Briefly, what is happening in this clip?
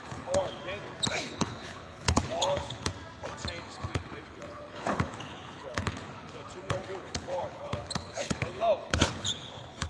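A basketball bouncing repeatedly on a hardwood court during dribbling drills, in irregular sharp bounces, with short high squeaks from sneakers on the floor.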